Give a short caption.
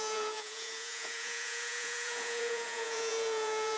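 Dremel rotary tool with a 1.25 mm router bit cutting through plastic: a steady high motor whine with grinding noise, its pitch wavering a little as the bit bites.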